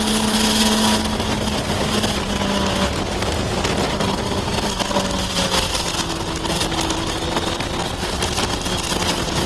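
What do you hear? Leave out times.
Kawasaki ZX-6R 636 sportbike's inline-four engine running at riding speed, its pitch rising and falling with the throttle through the bends, under a constant rush of wind on the bike-mounted microphone.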